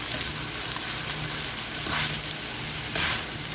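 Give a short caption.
Paella rice with shrimp and squid sizzling in a nonstick wok while a spatula stirs it.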